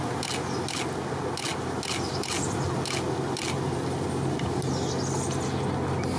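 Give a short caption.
Boeing 747 jet engines at takeoff thrust, heard from afar as a steady low rumble.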